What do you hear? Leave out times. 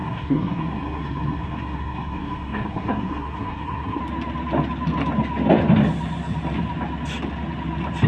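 Cat 320 hydraulic excavator's diesel engine running steadily as the machine tracks down off a lowboy trailer, with a rapidly pulsing high-pitched beep from its travel alarm. A few sudden clanks of the steel tracks on the trailer.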